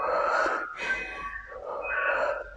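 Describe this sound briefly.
A woman breathing hard during exercise.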